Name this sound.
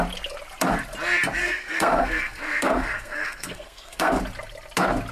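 cleaver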